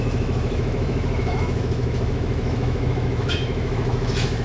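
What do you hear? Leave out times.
Interior drivetrain noise of an Orion VII hybrid bus, with a Cummins ISB diesel and a BAE Systems HybriDrive, heard from the rear seats: a loud, steady hum made of several tones.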